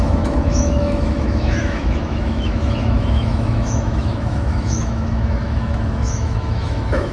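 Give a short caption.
Outdoor park ambience: a steady low rumble with scattered short bird chirps and a steady low hum.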